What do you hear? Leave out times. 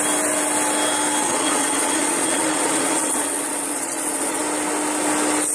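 Kirby G7 Ultimate upright vacuum cleaner running steadily with its hose attached: a steady motor whine with one held tone.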